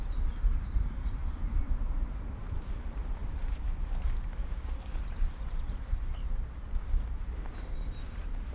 Marine Parade, Folkestone, Regno Unito - GG Folkestone beach1-LubainaHimidPavillon-190524-h15-20
Folkestone, UK